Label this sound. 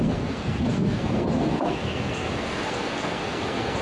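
wind noise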